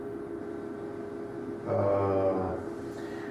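A steady electrical hum from the recording, with a man's voice holding one drawn-out hesitation sound for under a second about one and a half seconds in.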